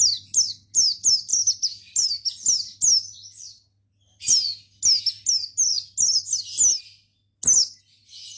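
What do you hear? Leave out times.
Buxtoni white-eye (pleci) singing.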